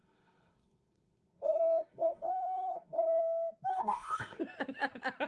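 A small handheld whistle playing a few held notes: the first two the same pitch, the third a little higher, the fourth slightly lower. This is followed about three and a half seconds in by an upward slide and a quick run of broken, fluttering sounds.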